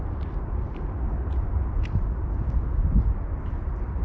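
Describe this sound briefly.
Wind buffeting the microphone in a steady low rumble.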